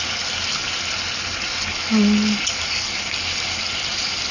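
Self-heating hot pot simmering with a steady hiss, with a few faint clicks of chopsticks in the tray. About two seconds in, a short low hum stands out for half a second.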